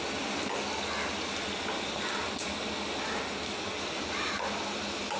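Batter spirals deep-frying in hot oil, a steady soft sizzle that has died down: the sign that they are cooked and ready to lift out. A perforated slotted spoon clicks against the pan several times as they are lifted out.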